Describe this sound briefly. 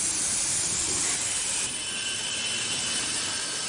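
Automatic lock-cylinder drilling and chamfering machine at work on brass cylinder parts.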